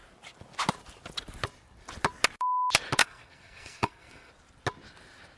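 Basketball bouncing hard on an outdoor court as a player dribbles, a sharp bounce every half second or so at an uneven pace. About two and a half seconds in, a short steady censor bleep tone replaces all other sound for a moment.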